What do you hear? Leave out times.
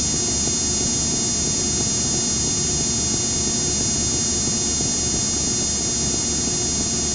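Steady electrical hum and hiss, unchanging throughout, with many faint steady tones and no other events.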